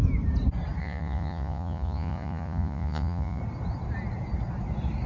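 Birds chirping and calling over a steady low wind rumble on the microphone, with one faint click about three seconds in.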